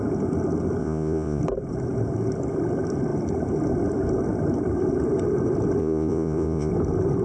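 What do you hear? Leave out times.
Steady underwater rumble and wash heard through the water.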